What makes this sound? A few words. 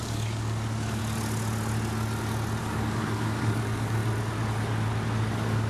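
diesel engine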